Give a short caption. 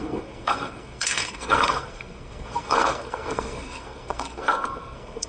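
Small metal tools clicking and clinking against metal hardware in irregular taps.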